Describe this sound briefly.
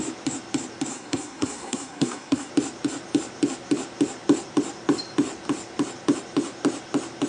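Coloured pencil shading on sketchbook paper in quick, even back-and-forth strokes, a scratchy rhythm.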